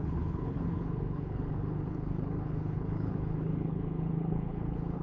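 Motorcycle engine running steadily at an even cruising speed, heard from the rider's seat with a hum of traffic around it.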